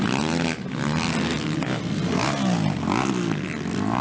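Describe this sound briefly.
Several racing ATV engines revving up and down through the gears. The pitch climbs and drops over and over, with no pause.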